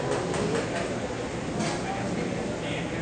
Colombian Airport Food Court Quad
Colombian Food Court in Airport Quad, Recorded with Zoom H3-VR
Ambience, Court, Crowds, Dishes, Food, Indoors, Restaurants, Walla